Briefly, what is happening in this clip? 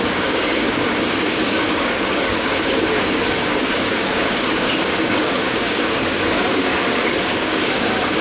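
Steady rushing background noise, even and unbroken, with no distinct sounds standing out.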